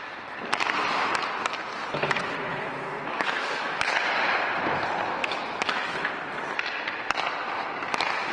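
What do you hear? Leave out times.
Hockey goalie skates and pads scraping and sliding on the ice in repeated spells, with sharp cracks and knocks of pucks and sticks striking throughout.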